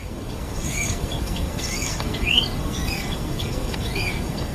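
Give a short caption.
Eurasian bullfinches chirping.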